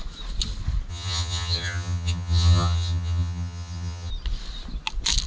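Sharp metal clicks and clinks of fishing pliers and lure hooks while deeply wedged hooks are worked out of a pike's mouth: one click about half a second in and a louder one near the end.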